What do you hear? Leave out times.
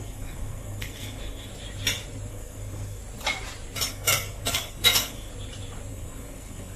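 Light, irregular clinks of cutlery against dishes during a meal.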